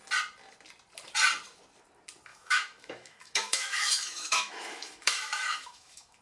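A metal spoon scraping and knocking against the inside of a stainless steel pot while mashing part of the cooked black beans in their liquid. The strokes are irregular, roughly one a second, with a longer stretch of scraping about halfway through.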